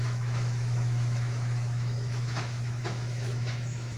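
A steady low hum, with a few faint soft taps or rustles in the last second or two.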